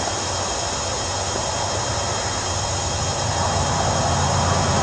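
Steady high chirring of insects, likely crickets, over a background hiss. In the second half a low motor hum comes in and grows slowly louder.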